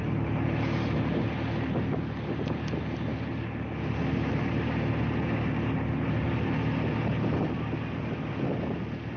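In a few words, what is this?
vehicle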